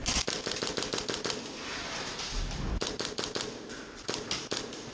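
Airsoft gun firing in quick sharp cracks: a rapid string of about nine shots, a shorter burst of four or five about three seconds in, then a few single shots.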